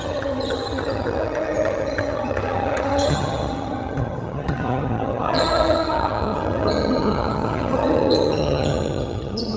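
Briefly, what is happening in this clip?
Basketball game on a hardwood gym floor: the ball bouncing in repeated sharp thuds, with players' voices calling out now and then, all echoing in the large hall.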